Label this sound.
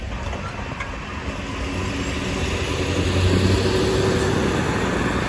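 crossing bell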